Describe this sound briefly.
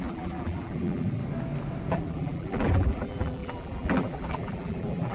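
Steady low hum inside a parked airliner's cabin.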